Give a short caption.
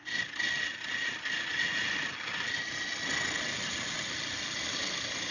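Wood lathe running with a steady high whine while a turning tool cuts the spinning pine vase blank, a rough scraping hiss of shavings coming off. The sound cuts out briefly a few times.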